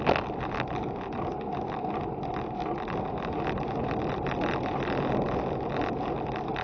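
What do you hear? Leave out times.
Road bike being ridden, heard through a bike-mounted action camera.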